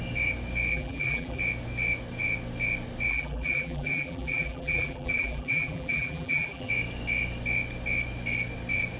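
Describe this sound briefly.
Male snowy tree cricket calling.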